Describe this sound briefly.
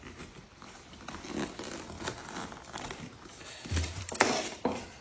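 Rustling and scraping of a motorcycle seat cover being stretched by hand over its plastic seat base.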